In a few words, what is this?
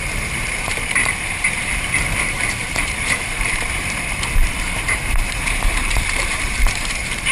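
boat wash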